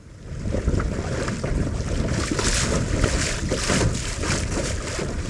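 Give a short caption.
Water rushing and splashing along the hull of a Melonseed skiff under sail, heard close from just above the waterline, with wind buffeting the microphone.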